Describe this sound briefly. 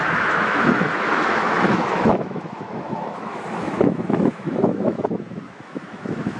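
Wind blowing across the microphone, a rushing noise that swells in gusts with irregular low buffeting thumps.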